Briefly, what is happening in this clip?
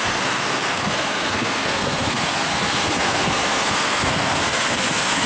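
Surf and wind rushing, with wind buffeting the microphone.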